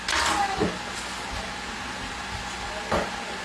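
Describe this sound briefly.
Kitchen clatter of dishes and utensils being set down and handled at the counter and sink.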